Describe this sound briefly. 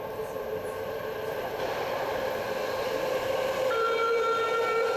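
BART train approaching through the subway tunnel into the station, its rumble and whine growing steadily louder.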